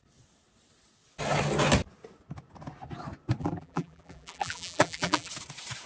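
A plastic packet of toilet-bowl cleaner being handled in a toilet bowl: crinkling with scattered clicks and crackles that grow denser toward the end. A short, louder burst of rustling comes about a second in.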